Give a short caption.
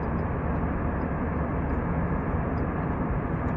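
Steady cabin noise of an Airbus A320 in flight, heard from a window seat beside the engine: an even rush of engines and airflow over a deep low hum, unchanging throughout.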